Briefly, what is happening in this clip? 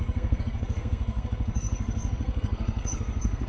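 Quad bike (ATV) engine running steadily at low revs with an even, low pulsing beat and no revving.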